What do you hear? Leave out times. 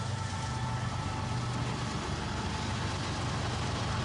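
Norfolk Southern freight train approaching and passing with its diesel locomotive's horn blowing for a grade crossing.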